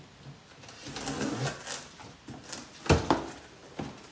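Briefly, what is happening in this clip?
Cardboard box being opened by hand.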